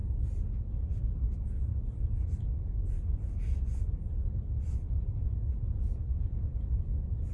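Charcoal stick scratching on drawing paper in short, irregular strokes, faint over a steady low rumble.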